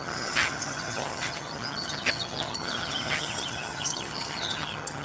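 A Bouvier des Flandres running on dirt and grass: scattered soft paw falls over a steady outdoor background, with a few short high chirps.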